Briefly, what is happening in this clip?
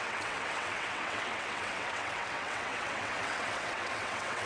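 Audience applauding: dense, steady clapping without a break.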